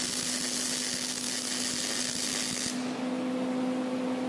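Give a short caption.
A welding machine hums steadily.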